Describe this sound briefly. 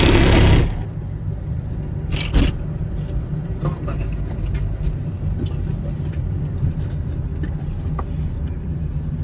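Road noise heard from inside a moving vehicle: a steady low rumble.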